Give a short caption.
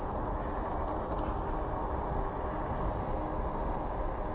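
Juiced HyperScrambler electric bike ridden at about 32 mph: heavy wind rush on the microphone with a steady whine from the motor and tyres.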